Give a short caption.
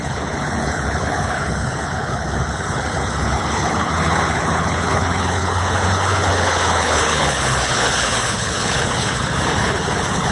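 Diesel engine of a Range Rover Velar running as the SUV drives slowly through mud on a waterlogged track.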